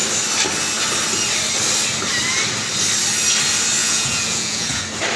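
Heavy construction machinery running: a steady engine drone with a constant low hum, and faint metal squeals about two seconds in.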